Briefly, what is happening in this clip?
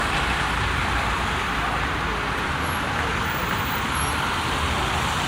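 Steady road traffic noise on a city street.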